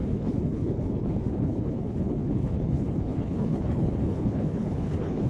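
Heavy ocean surf breaking on a sandy beach: a steady, low rumble of waves without any separate crashes.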